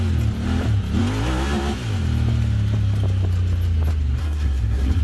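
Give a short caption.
Honda Talon X side-by-side's 999 cc parallel-twin engine running through an aftermarket Evo Performance exhaust, the revs rising and falling several times as the throttle is opened and closed, between stretches of steadier running.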